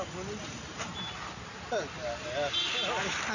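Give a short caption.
Street noise: a steady low rumble of road vehicles, with scattered bits of men talking in a gathered crowd.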